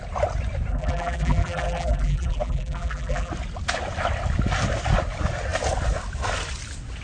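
Hands splashing and sloshing in shallow muddy water, in irregular bursts, over a low rumble.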